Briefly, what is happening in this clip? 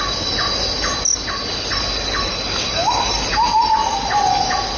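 Recorded nature soundscape of insects and birds.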